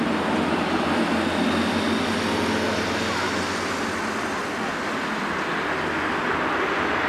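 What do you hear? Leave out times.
Steady rumble and hiss of a taxiing Boeing 777 freighter's jet engines at low thrust.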